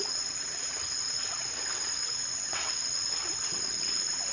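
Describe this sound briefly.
Steady chorus of forest insects.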